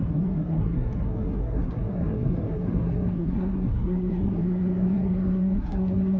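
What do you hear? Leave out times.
Volkswagen Golf 7 GTI TCR's turbocharged 2.0-litre four-cylinder engine pulling hard at speed, heard from inside the cabin with road and tyre noise.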